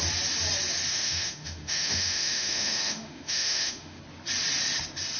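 Stovetop pressure cooker's weighted valve venting steam in loud hissing spurts, five in all, most about a second long with short gaps between. This is the sign that the cooker has come up to pressure.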